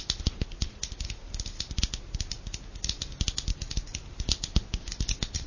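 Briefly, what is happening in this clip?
Long acrylic fingernails rapidly tapping and scratching on a lip gloss tube held close to the microphone, a dense, continuous patter of quick, crisp clicks.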